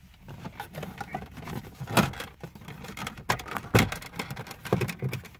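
Plastic dashboard trim tool prying at a dashboard AC vent: a run of small plastic clicks and scrapes as it works into the gap, with three louder knocks.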